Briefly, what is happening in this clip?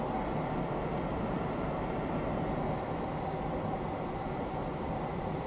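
Steady rushing airflow noise in an engineless glider's cockpit during its landing approach.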